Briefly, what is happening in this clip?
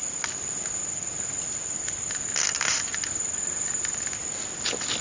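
Steady high-pitched drone of insects in the forest, with scattered footsteps of someone walking on a dirt path.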